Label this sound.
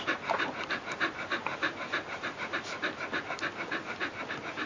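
dog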